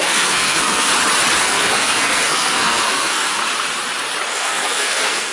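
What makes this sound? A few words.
ocean waves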